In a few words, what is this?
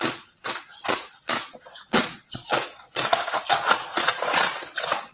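ice chewing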